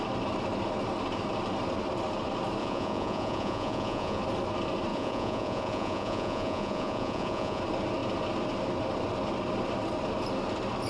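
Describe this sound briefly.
Drill press motor running steadily with a brad point bit spinning.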